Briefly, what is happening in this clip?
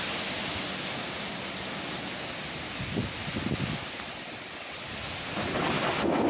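Steady heavy rain through a thunderstorm.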